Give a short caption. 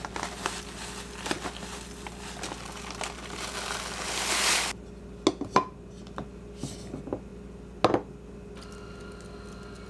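Dry loose-leaf tea poured from a paper bag into a glass storage jar: two long rustling pours, with the bag crinkling. Light clinks and taps of a bamboo lid and glass jar come before and after the pours.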